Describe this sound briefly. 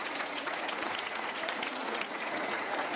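Large audience of students applauding, many hands clapping together in a steady, sustained round of applause.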